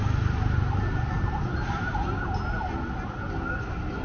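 Street traffic rumble with a wavering, siren-like high tone over it.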